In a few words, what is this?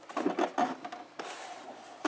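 hair dryer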